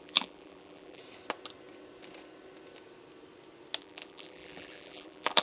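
Scattered small clicks and taps from hands handling a foam model-plane tail section and its plastic fittings, several close together near the start and a pair near the end, over a faint steady hum.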